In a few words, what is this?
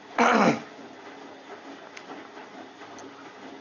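washing machine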